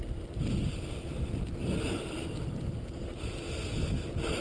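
Wheels of a dog-pulled rig rolling over coarse asphalt in a steady rumble, with wind buffeting the microphone in gusts every second or so.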